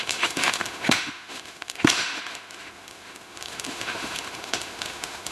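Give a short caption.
Small, freshly lit fire of birch bark and dry twigs crackling.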